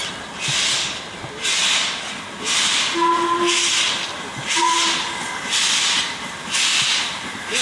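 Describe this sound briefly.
Steam tank locomotive working slowly towards the listener.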